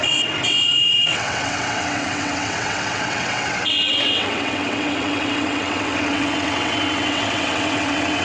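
Tata Hitachi EX70 excavator's diesel engine running steadily with a level hum as the machine tracks down off a flatbed truck onto the road. A horn sounds loudly twice: about half a second in, and again briefly about four seconds in.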